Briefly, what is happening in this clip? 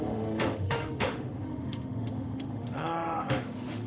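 Scissors snipping hair.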